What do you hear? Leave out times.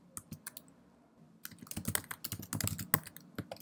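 Typing on a computer keyboard: quick runs of key clicks in several bursts, with short pauses between them, as a Terminal command is keyed in.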